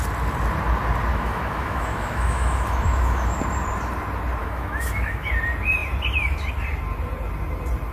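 A small bird chirping a quick run of short notes about halfway through, over a steady low outdoor rumble.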